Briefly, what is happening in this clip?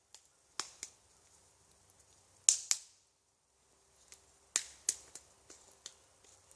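Sharp hand claps and palm slaps, struck in an irregular series, often two or three in quick succession, as a man pats and strikes his hands against his head and body.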